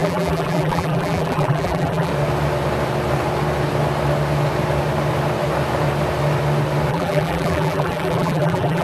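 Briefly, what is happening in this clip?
Packard 99319 single-speed 1/5 hp electric motor spinning a 20-inch four-blade, 27° pitch LAU propeller at about 1050 rpm: a steady hum over an even rush of air.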